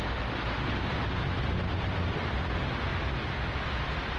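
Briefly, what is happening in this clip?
Steady rushing noise of sea surf, with wind rumbling on the microphone.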